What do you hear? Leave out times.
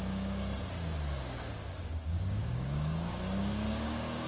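Off-road vehicle engine revving up and down again and again, the pitch climbing and falling in repeated swells.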